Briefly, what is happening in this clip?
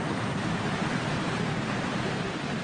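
Ocean surf.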